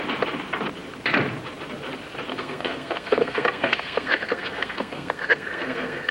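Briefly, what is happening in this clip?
Office typewriters clattering: rapid, irregular keystrokes.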